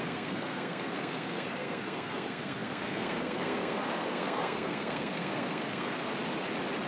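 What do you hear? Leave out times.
Wind buffeting the microphone of a phone held by a rider on a Harley-Davidson Tri Glide trike at road speed: a loud, steady rush of noise.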